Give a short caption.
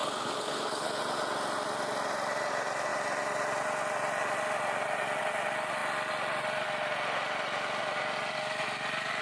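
Small petrol engine of a homemade Loplosh vertical-tine rotary cultivator running steadily at working speed while it tills soil.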